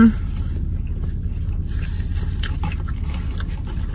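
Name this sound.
human hum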